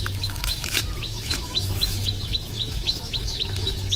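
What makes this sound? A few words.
bird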